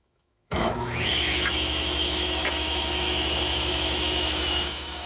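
Table saw running and ripping a board to width. The sound starts abruptly under half a second in and holds steady, with a high whine over a low hum.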